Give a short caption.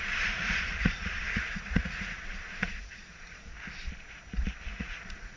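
Snowboard riding through powder snow: a hiss that swells and fades with each turn, over low thumps and wind rumble on the microphone.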